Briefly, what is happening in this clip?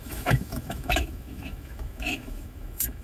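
Plastic wiring-harness connectors and cables being handled and plugged in behind a car's rear-view mirror: scattered clicks, taps and rubbing.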